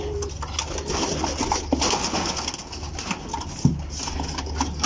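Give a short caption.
Domestic pigeons cooing in a loft, a few short low coos, with scattered rustles and knocks of birds being handled over a steady low hum.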